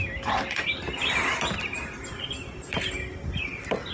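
Birds chirping faintly in the background, broken by a few sharp clicks of a knife blade against a ceramic mixing bowl as cream cheese is stirred into a chicken filling.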